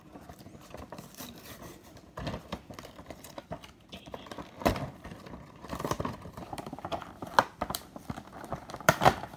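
Cardboard and plastic toy packaging of a Hot Wheels 5-pack being opened by hand: crinkling and crackling with sharp clicks and snaps, getting busier and louder in the second half.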